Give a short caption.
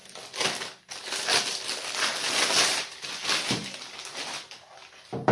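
Clear plastic bag crinkling as it is pulled off the drive unit and crumpled.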